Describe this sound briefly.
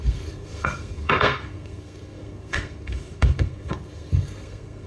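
Scattered knocks and light clatter of utensils on a kitchen work surface while flatbread dough is rolled out.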